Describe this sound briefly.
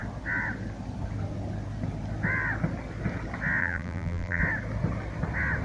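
A crow cawing repeatedly: about seven short, harsh caws at irregular intervals, over a steady low background noise.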